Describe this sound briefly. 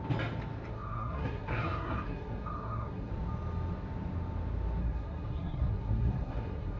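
Forklift engines running.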